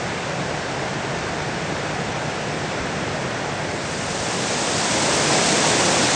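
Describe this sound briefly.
Fast river water rushing over a shallow, stony riffle.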